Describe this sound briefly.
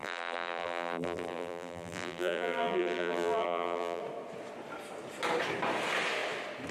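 Stocks sliding over a concrete hall floor and knocking sharply into other stocks at the target, several hard knocks over the stretch, with people talking in a large hall.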